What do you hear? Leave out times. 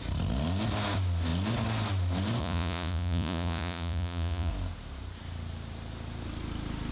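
Audi TT Mk3 turbocharged four-cylinder engine revving through a Fi Exhaust valved catback with the valve open and a catless downpipe.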